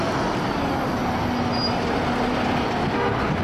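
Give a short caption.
A fire engine's diesel engine runs over steady, busy city-street traffic noise as the engine pulls up and comes to a stop.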